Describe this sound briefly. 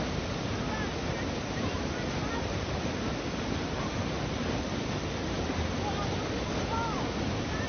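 Waterfall pouring through a narrow rock gorge.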